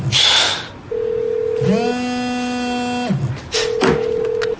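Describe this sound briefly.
A smartphone ringing with an incoming call.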